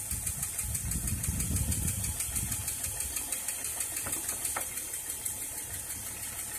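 Jeep Grand Cherokee straight-six engine idling steadily, with a couple of light clicks from the tools on the battery terminal about three and a half and four and a half seconds in.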